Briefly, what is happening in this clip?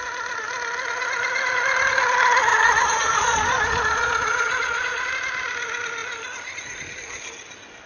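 Electric RC car's brushless motor, run by a VESC6 controller, whining steadily as the car drives over grass.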